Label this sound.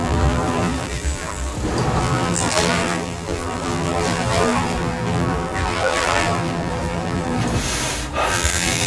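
breathing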